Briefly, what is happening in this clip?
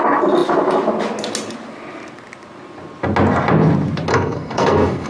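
Hand clatter of metal tools on thin aluminium sheet: clamps and clecos being handled against the aircraft skin, in two bouts of rattling and knocks.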